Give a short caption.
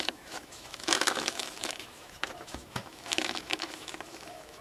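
Irregular crunching and crackling as a whole pomegranate is squeezed and kneaded in the hands, crushing the seeds inside to free the juice.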